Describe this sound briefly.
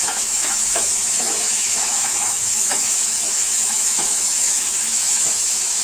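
Chopped tomatoes and onions frying in hot oil in a non-stick pan, a steady high sizzle, with light scrapes of a slotted spatula stirring them now and then. The tomatoes are being fried until soft.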